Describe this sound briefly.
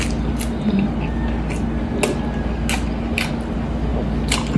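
Close-miked mouth sounds of a person chewing braised pork hock.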